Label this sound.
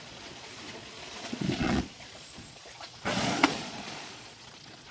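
elephant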